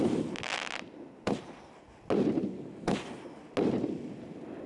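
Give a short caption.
Armored, a 200-gram consumer fireworks cake, firing shot after shot: about ten sharp bangs at uneven intervals.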